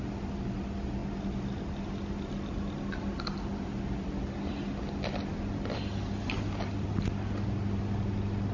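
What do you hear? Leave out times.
A steady low hum throughout.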